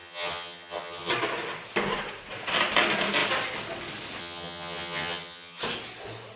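Several children blowing up rubber balloons. Rubber squeaks and handling rustles come first, then from about two seconds in there is a long stretch of hard breath puffing into the balloons.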